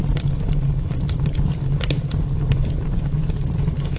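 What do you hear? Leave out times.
Open fire crackling.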